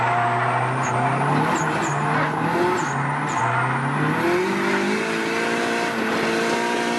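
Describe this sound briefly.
Onboard sound of a 2JZ-engined Nissan S15 drifting: the engine revs rise and fall with the throttle while the tyres squeal and skid.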